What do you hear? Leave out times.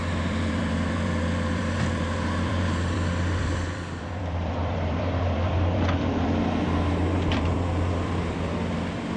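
Bobcat skid steer's diesel engine running steadily as it works a squeegee scraper along the barn alley.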